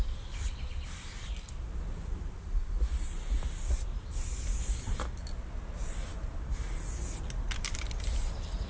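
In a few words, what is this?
spray can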